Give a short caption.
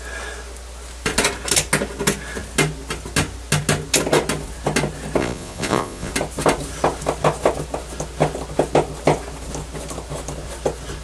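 Clicks, taps and light knocks of screws and the sheet-metal bottom cover of a cassette deck being handled and fitted.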